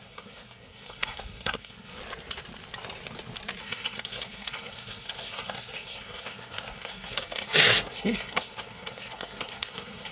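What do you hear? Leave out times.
Footsteps of a crowd walking on a paved road, many boots clopping close by.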